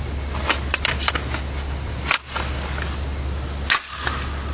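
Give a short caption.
Scattered small clicks and knocks from the AR carbine being handled.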